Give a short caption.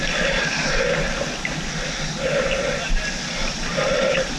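Water gurgling and lapping against a camera housing that bobs at the surface of a lake.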